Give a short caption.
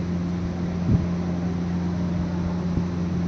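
Steady low machine hum throughout.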